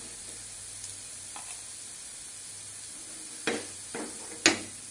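Oil sizzling faintly in an appam pan while a metal spoon lifts cooked semolina balls out of its cavities, with a few clicks and scrapes of the spoon on the pan, the loudest near the end.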